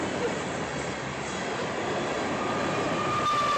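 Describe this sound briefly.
CSX freight cars rolling past close by: a loud, steady rumble and clatter of steel wheels on rail.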